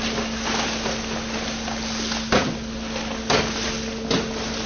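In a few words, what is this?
garbage compactor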